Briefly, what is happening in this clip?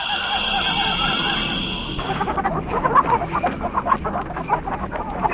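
Outdoor animal sounds.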